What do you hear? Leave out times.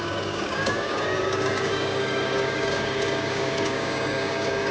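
Brother JA1400 sewing machine's motor running to wind a bobbin, driven from the foot pedal.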